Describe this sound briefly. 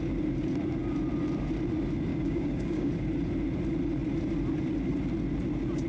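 Steady cabin roar of a Boeing 737-800 airliner during descent, heard from a window seat: CFM56 engine and airflow noise, a deep even rumble with a faint steady whine above it.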